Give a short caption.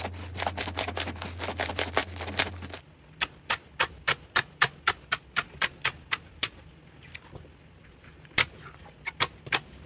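Hands squeezing, pressing and kneading slime, giving rapid sticky clicks and crackles.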